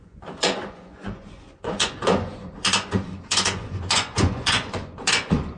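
Ratcheting wrench clicking as a 5/16 screw on the dryer's heater housing is backed out. There are a few sharp clicks at first, then a steady run of about two to three clicks a second from about two seconds in.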